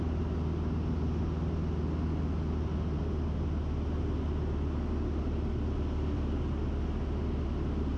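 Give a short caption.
Cessna 150's four-cylinder Continental O-200 engine and propeller droning steadily, heard inside the cabin in flight.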